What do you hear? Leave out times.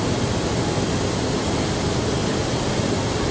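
Steady machinery noise of a car assembly plant: a dense, even rush with no distinct strokes, its upper hiss shifting a few times.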